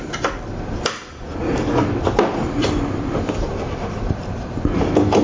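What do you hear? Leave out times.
Metal TV wall-mount brackets on the back of a TV being loosened, shifted and squared up: scattered clicks and knocks of metal on metal, with some rubbing in between.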